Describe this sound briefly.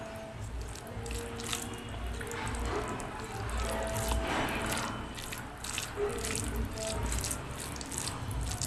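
Fingers mashing and mixing wet dal into rice on a plate: faint soft squishing with many small clicks.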